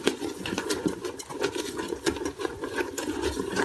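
Thick almond cake batter being stirred quickly by hand in a bowl: a rapid, irregular run of clicks and taps of the utensil against the bowl, with wet slapping of the batter.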